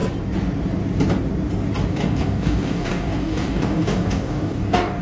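Commercial kitchen background noise: a steady machine hum and rumble, with scattered light clicks and clatter and a sharper knock about four and a half seconds in.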